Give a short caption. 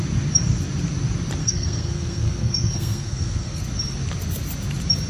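Forest ambience.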